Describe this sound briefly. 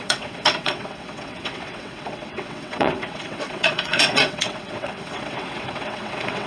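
Metal hand tools and parts clinking and knocking against a motorcycle's steel drum brake plate on a workbench: scattered clicks and short clatters.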